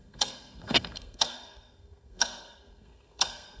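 A clock ticking about once a second, marking the running time of a timed silence challenge.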